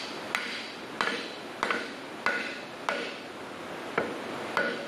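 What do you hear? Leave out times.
Hammer blows on a wooden board held against a cylinder liner, driving the last wet sleeve into a 1967 John Deere 4020's six-cylinder engine block.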